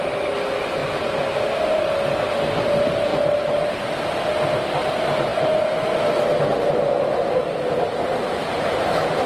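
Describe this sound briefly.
Tokyu 8500 series train under power, heard from inside the car, with its Hitachi GTO inverter and traction motors whining. The whine rises steadily in pitch as the train picks up speed, levels off.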